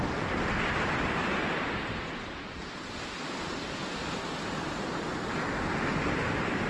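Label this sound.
sea waves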